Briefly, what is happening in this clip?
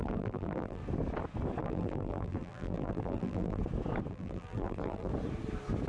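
Wind buffeting the microphone of a camera riding in an open golf cart, in loud, uneven gusts.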